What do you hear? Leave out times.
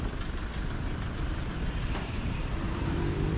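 Busy street traffic.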